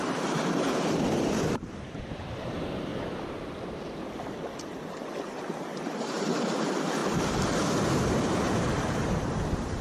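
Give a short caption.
Small sea waves washing and breaking over a shallow rocky shore, in swells that rise and fall, with wind buffeting the microphone.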